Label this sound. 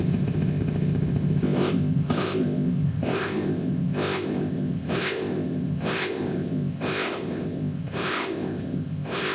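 motorcycle engine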